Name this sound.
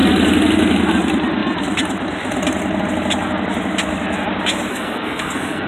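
motorcycle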